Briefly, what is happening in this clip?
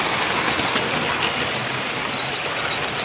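OO gauge model train running on the track: a steady noisy sound of wheels rolling on the rails.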